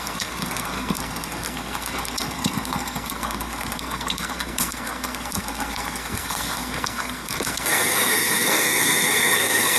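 Wood fire crackling in an ammo-can camp stove: scattered sharp pops over a faint hiss. About seven and a half seconds in, the sound changes abruptly to a steadier hiss.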